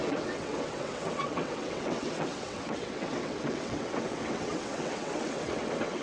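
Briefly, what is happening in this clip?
Broad-gauge steam-hauled passenger train running, heard from an open carriage window: a steady rumble with the clatter of carriage wheels over rail joints.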